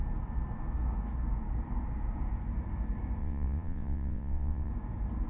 inside the High-speed rail train, Sony PCM D50 + Soundman OKM II
桃園縣 (Taoyuan County), 中華民國, 12 May 2013, 18:54